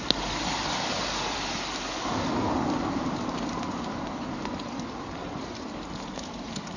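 Rain falling on a wet street, with a car's tyres hissing past on the wet road: the hiss swells to its loudest about two and a half seconds in, then fades. A single sharp click sounds just under half a second in.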